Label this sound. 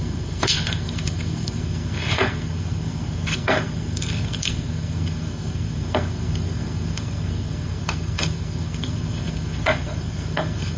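cable connector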